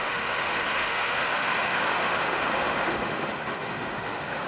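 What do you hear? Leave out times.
A small category F1 garden fountain firework from a Nico Summer Fountains set, lit and spraying sparks.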